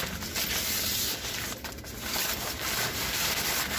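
Nylon carry bag and goal netting rustling and crinkling as a folded pop-up soccer goal is pushed into the bag.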